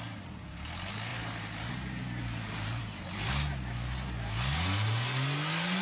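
Rock-crawling buggy's engine working in short revs as it climbs a steep rock ledge, then revving hard about four and a half seconds in, its pitch rising and held high near the end.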